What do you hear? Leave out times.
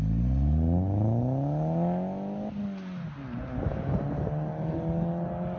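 Audi RS4 with a Tubi exhaust heard from inside the cabin, its engine note rising steadily as it accelerates.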